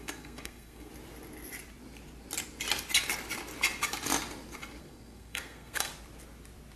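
Light clicking and rattling of a flat-screen TV's circuit boards, plastic speaker housing and cables being handled, a dense cluster of clicks in the middle and two sharper clicks shortly after.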